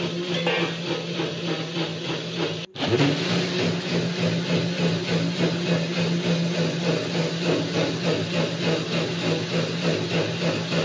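Electric mixer grinder (mixie) running with a steady loud hum as it blends mango and sugar into a shake. The motor cuts out for a split second about two and a half seconds in, then runs on again.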